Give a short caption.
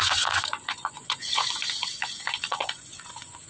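Batter-coated noni leaf deep-frying in hot oil in a pan: a steady sizzle with many small crackling pops.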